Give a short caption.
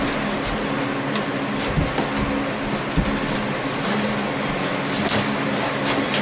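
A door opening with some thin squeaks.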